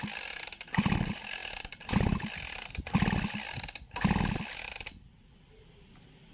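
Recoil starter of a Robin-type 411 two-stroke grass cutter engine being pulled five times about a second apart, the engine spinning over freely with its spark plug out while the plug is checked for spark. The pulling stops about four and a half seconds in.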